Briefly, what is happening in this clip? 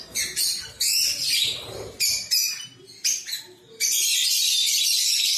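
Flock of pet lovebirds in an aviary chattering: many short, sharp, high-pitched chirps and squawks, one after another.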